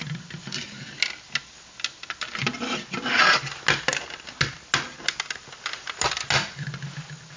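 Plastic clicks and scraping as a hand works the cover off a battery smoke alarm and unclips its 9-volt battery, with a rasping scrape about three seconds in and several sharp snaps between about three and a half and six and a half seconds in.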